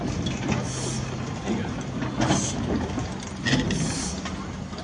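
Peckett saddle-tank steam locomotive working slowly in a shunting yard: three slow exhaust chuffs of steam, a little over a second apart, over a low rumble of the engine and its wagons.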